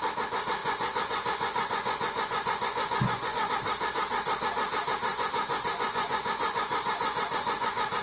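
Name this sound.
car engine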